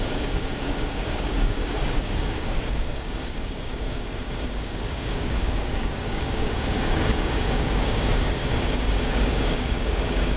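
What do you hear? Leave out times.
Steady in-flight noise inside the flight deck of a C-17 Globemaster III at low level: the drone of its four turbofan engines and the rush of air over the cockpit, heaviest in the low end, with a few faint steady high tones.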